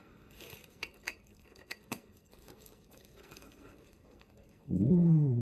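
A white foam-plastic wrap crinkles and rustles as a camera lens is slid out of it, with a few sharp clicks. Near the end comes a short, loud pitched vocal sound that rises and then holds for about a second.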